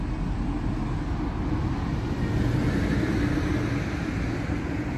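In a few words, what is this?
traffic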